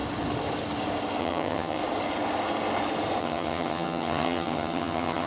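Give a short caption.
Helicopter hovering low.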